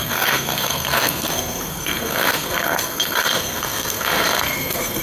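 Glass light bulb being scraped against concrete paving by a macaque: a series of short gritty rasping scrapes, roughly one or two a second.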